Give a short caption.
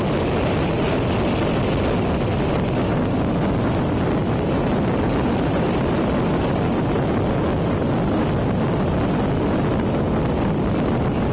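Porsche 911 Turbo engine running hard on track, mixed with heavy wind noise, the recording loud and saturated throughout.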